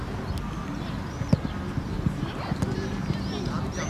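Outdoor youth football match sound: faint distant shouts of players and a steady low rumble, broken by a few sharp knocks from the ball being kicked.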